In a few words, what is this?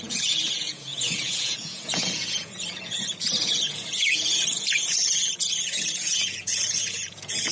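budgerigar chick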